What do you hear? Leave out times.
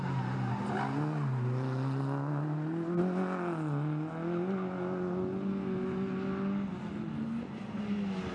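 Small four-cylinder hatchback race cars, a Citroën Saxo, a Fiat Uno and a Peugeot 106, lapping a circuit, engines revving hard and dropping in pitch again and again with gear changes and braking for corners.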